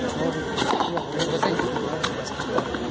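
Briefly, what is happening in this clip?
Voices and chatter of people at the court, with sharp knocks scattered through them as the ball strikes the frontón wall and the players' gloved hands during a rally.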